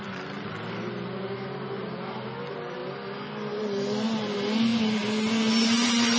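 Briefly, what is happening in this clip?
Autocross cars' engines revving hard as they race on a dirt track, the pitch rising and falling with each shift and throttle lift.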